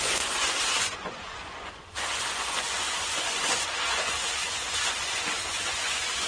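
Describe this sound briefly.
Cutting torch hissing steadily as it cuts through the corrugated steel wall of a shipping container.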